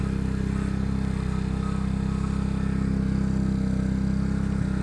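CG250-type 230cc single-cylinder four-stroke motorcycle engine idling steadily at a really high idle speed.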